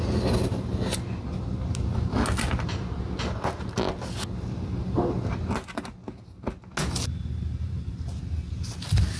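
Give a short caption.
Scattered taps, scrapes and knocks of shoe-repair material being handled on a workbench: cut pieces of black rubber sole sheet and a cork footbed picked up and set down, over a low steady hum.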